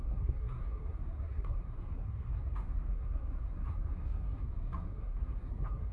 Hot and humid afternoon, Sony PCM D50 + Soundman OKM II